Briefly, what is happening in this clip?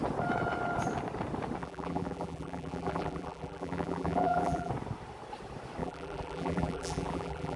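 Moving train's running noise and wind on the microphone.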